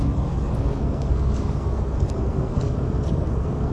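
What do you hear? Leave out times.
A boat motor runs steadily with a low rumble.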